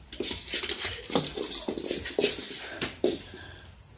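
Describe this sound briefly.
A kitten scampering on a wooden floor, its paws scuffing and tapping as it pounces on and bats a small toy ball: a string of light, irregular taps.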